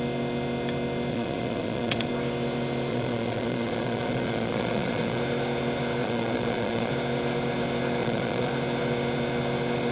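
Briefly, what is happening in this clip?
A steady, faint hum made of several held tones, like running machinery or mains hum.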